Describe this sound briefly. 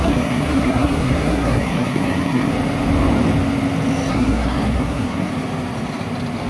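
An off-road vehicle moving slowly over rough ground: a steady hum that dies away and later comes back, with several sharp knocks and thumps.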